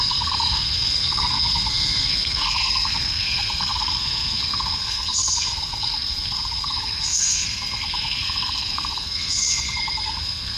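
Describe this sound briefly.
A nature-sound background track fading in: repeated chirping trills over a steady high-pitched tone.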